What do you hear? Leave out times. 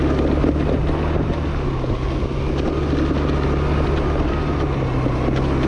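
Yamaha Fascino scooter's single-cylinder four-stroke engine running on the move. Its note drops and picks up again several times as the speed changes, with wind buffeting the microphone throughout.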